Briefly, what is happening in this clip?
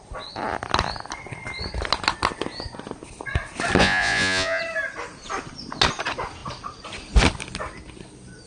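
Plastic back cover of a Samsung Galaxy J1 mini being pried off by hand.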